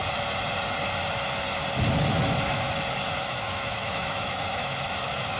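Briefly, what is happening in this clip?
Solar T-62 gas turbine running, with a steady high whine over a loud rushing noise.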